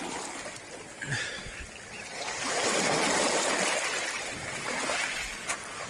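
Small waves washing in over a pebble shore, the water fizzing and splashing among the stones. It swells about halfway through as a wave rushes right in, then eases off.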